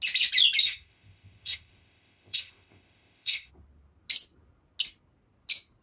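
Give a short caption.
Lovebirds calling in high-pitched voices.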